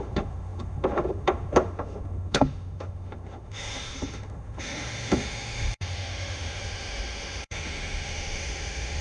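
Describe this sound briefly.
Clicks, taps and knocks of hand tools and parts on a car door's sheet-metal inner panel.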